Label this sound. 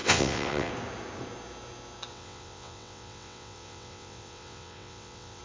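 golf shot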